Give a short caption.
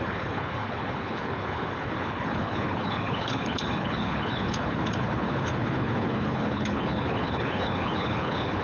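Steady outdoor background noise like distant road traffic, with scattered sharp clicks from the metal folding wheel step being handled and adjusted, and a few faint high chirps.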